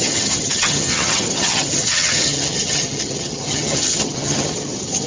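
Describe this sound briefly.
Hands crunching, scooping and sifting dry, dusty grey powder and crumbly chunks: a steady gritty crackle and hiss of dust running through the fingers, with a few sharper crunches as pieces break.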